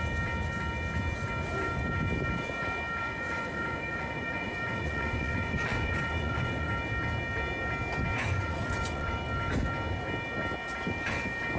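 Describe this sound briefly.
Coal hopper wagons of a freight train rolling past: a steady rumble of steel wheels on rail with a few sharp clacks, over steady high-pitched tones.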